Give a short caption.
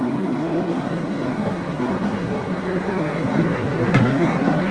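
Running sound of a JR Kyushu 103 series electric train heard from inside its motor car: the traction motors whine and rise in pitch as the train picks up speed, over a steady rumble with wheels clicking over rail joints.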